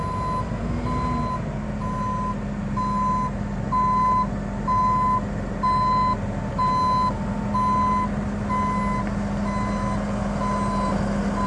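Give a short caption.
2012 Case IH Magnum 315 tractor's diesel engine running steadily.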